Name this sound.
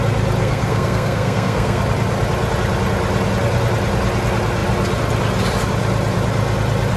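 truck engine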